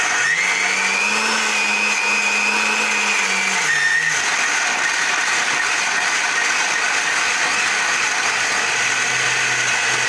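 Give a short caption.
Scattered clicks and knocks as a jar and lid are handled and fitted onto an electric mixer grinder.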